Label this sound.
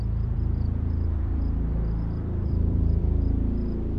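cricket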